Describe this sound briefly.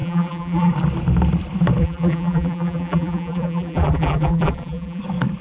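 A boat on open water: a steady low rumble with frequent short knocks and splashes.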